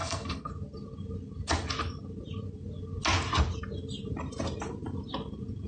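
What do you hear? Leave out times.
Kitchen knife chopping green beans on a plastic cutting board.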